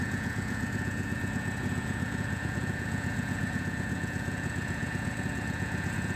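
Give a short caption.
Engine running steadily at constant speed.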